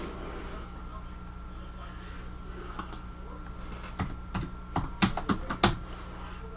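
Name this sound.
keyboard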